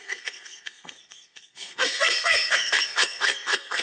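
A person laughing: faint high-pitched giggles at first, breaking into louder, rapid laughter about halfway through.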